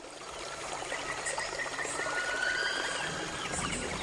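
Background nature ambience fading in from silence: a steady hiss with a few thin whistled calls, one rising and then held about halfway through.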